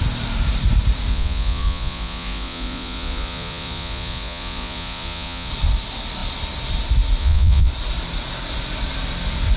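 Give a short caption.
Insects chirring in a steady, evenly pulsing chorus.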